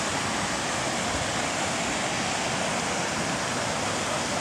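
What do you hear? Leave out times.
Rocky mountain stream rushing over small rapids: a steady, even rush of water.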